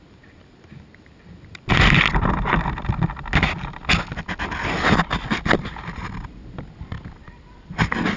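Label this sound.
camera handling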